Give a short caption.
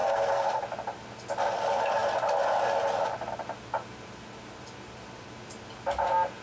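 Linear servo motor axis running a sensorless hard-stop homing sequence.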